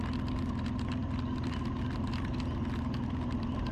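Motorcycle engine running at a steady cruise, its note holding constant, with wind and tyre noise from a wet road.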